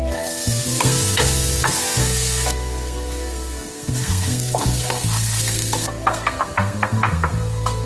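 Diced red onion sliding off a cutting board into hot oil in a skillet and sizzling as it lands, with a couple of sharp clicks from the knife scraping the board. The sizzle drops back, flares up again about four seconds in as more goes into the pan, then eases, and a quick run of light clicks comes through the middle.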